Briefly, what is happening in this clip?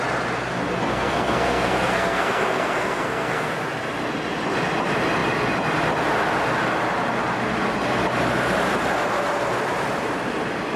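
Diesel railcar set pulling out and rolling past.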